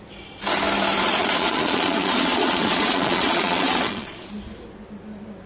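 Paras 1515 currency counting machine feeding a stack of about 60 banknotes through at speed. It makes a rapid, even riffling whir that starts and stops abruptly and lasts about three and a half seconds.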